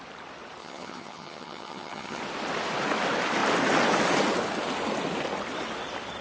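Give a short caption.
Sea waves washing.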